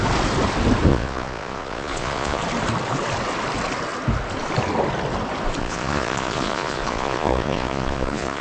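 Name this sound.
river water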